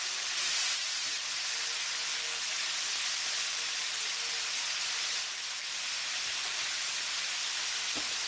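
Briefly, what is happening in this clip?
Veal shanks and chopped vegetables sizzling in oil in a stainless-steel sauté pan.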